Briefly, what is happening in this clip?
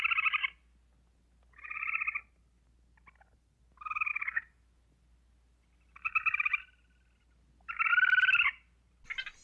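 Squirrel calling.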